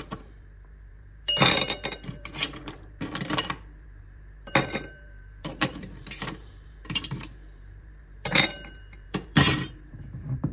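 Ice cubes clinking against glass as metal tongs lift them from a glass bowl and drop them into a wine glass: a string of sharp, irregular clinks and clatters.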